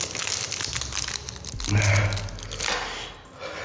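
A foil snack wrapper crinkling and tearing as it is unwrapped by hand, in bursts for about three seconds, then dying down.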